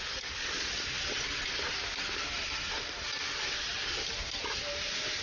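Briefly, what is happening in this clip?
Chicken pieces sizzling as they are stir-fried in a pot: a steady frying hiss with scattered clicks and scrapes of the stirring utensil against the pot.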